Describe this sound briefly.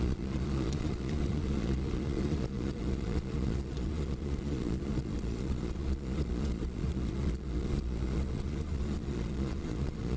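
Boeing 737-400 cabin noise on final approach: the CFM56-3 turbofan engines and the airflow make a steady, loud low rumble with a steady hum through it.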